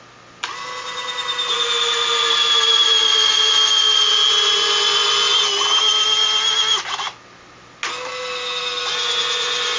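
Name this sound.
gear motor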